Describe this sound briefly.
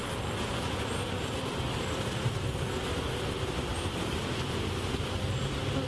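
Honeybee colony buzzing around an open top-bar hive and a comb of bees lifted from it.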